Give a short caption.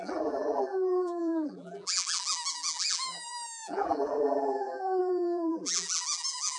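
Basset hound howling: three long, loud calls in a row, each starting high and sliding down in pitch.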